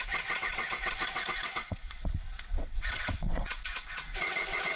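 Airsoft guns firing rapid strings of shots, a fast run of sharp clicks at about a dozen a second. A first string lasts about a second and a half, a few scattered shots follow, and a second string starts about three seconds in.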